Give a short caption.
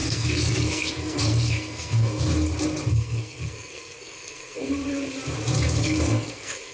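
Metal spatula scraping and knocking against the inside of an aluminium pressure cooker while a thick curry is stirred, with a light sizzle of the food cooking.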